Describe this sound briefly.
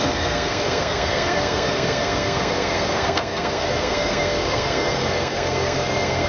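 Machinery in a banknote printing works running.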